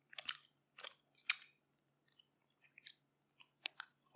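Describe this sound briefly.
Close-miked wet chewing and mouth clicks of a person eating grilled stingray and rice, many short smacks in an uneven rhythm.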